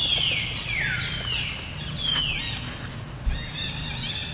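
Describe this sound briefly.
Animal calls outdoors.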